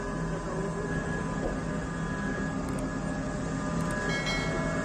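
Electric Komatsu PC4000 mining excavator at work, giving a steady machine hum with several held tones and a small click. About four seconds in, a brief higher tone sounds over the hum.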